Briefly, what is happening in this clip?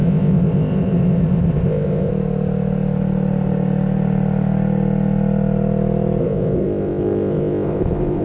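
Yamaha R25's 250 cc parallel-twin engine running through a 3Tech Racing Evolution aftermarket exhaust while riding, heard from on the bike. The engine note is steady, and its pitch glides and steps up and down several times with the throttle.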